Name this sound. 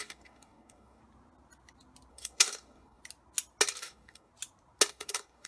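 revolver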